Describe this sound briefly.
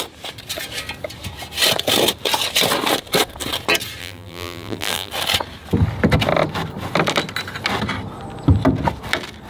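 Hammer taps and the clinking and rattling of wire fencing being handled and fastened to a wooden chicken coop's base, irregular knocks and metallic clicks throughout.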